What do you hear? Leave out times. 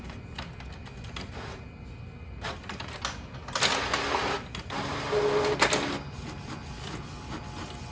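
Canon Pixma MX922 inkjet all-in-one making a copy.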